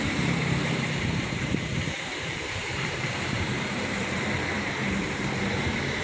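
Steady hiss of wind on the microphone over the low hum of a bus's diesel engine idling.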